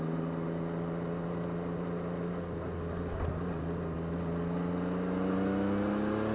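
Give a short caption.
2021 Yamaha MT-09's inline three-cylinder engine through its stock exhaust, pulling away from low revs and accelerating up through the gears. The engine note climbs.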